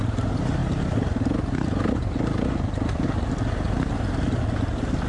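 Dirt bike engine running steadily as the bike rolls down a rocky trail.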